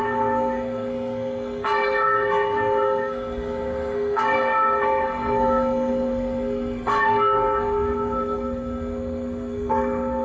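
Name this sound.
church bell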